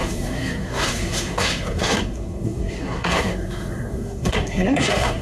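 A handful of light clinks and knocks of kitchen utensils and cookware, such as a metal spatula on a pancake griddle, spaced about a second apart.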